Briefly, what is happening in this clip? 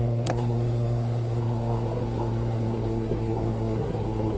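Electric trolling motor humming steadily.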